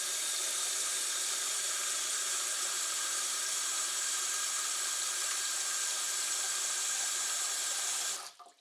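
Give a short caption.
Kitchen faucet running a steady stream into a stainless steel sink, the water pooling over a closed basket strainer that holds it rather than draining.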